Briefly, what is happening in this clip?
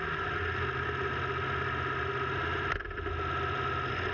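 Onboard sound of an LMPC prototype race car's Chevrolet V8 running hard on track, heard from the open cockpit. The revs rise and fall through the gears.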